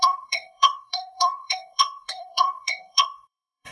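A rapid run of bright chime-like dings, about three and a half a second, alternating between a lower and a higher note. It cuts off abruptly about three and a half seconds in.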